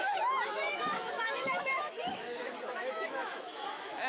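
Chatter of a crowd of teenage girls talking and calling out over one another, excited and celebrating, growing a little quieter toward the end.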